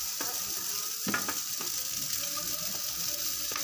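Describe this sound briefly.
Noodles and vegetables sizzling in a large flat wok with a steady hiss, while metal spatulas toss them.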